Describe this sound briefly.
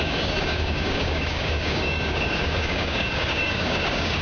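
Long freight train of autorack cars rolling past a level crossing: the steady rumble and clatter of steel wheels on the rails, with the crossing's warning bell ringing throughout.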